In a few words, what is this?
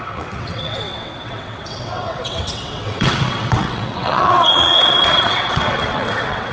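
volleyball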